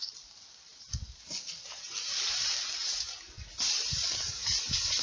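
Leaves and branches rustling close by, with scattered twig clicks, low thuds and one sharp crack about four seconds in.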